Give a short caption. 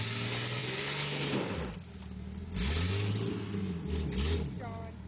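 An SUV's engine revving up and falling back again and again as it tries to drive out of deep mud, with loud bursts of rushing noise as it works.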